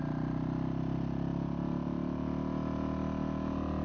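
Suzuki DF2.5 single-cylinder four-stroke outboard motor running steadily in gear, driving an inflatable dinghy along.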